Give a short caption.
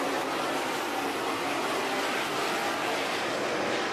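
Several dirt-track modified race cars running together at racing speed, their engines a loud, steady drone.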